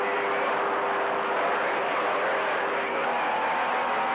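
CB radio receiver on channel 28 passing open-channel static between transmissions, with a steady hiss and a few faint steady whistling tones from other carriers on the band.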